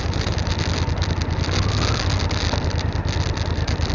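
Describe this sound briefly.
Motorcycle engine running at a steady cruise on a gravel track, under a steady rushing noise with many small scattered ticks from the tyres on loose stones.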